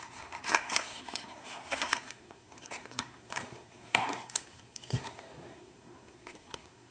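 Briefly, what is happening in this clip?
A cardboard and plastic retail box being opened and its contents handled.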